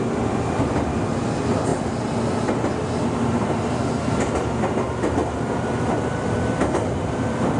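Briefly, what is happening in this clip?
Meitetsu electric commuter train running along the line, heard from inside the front car: a steady rumble of wheels on rail with scattered rail-joint clicks and faint whines that slowly rise in pitch.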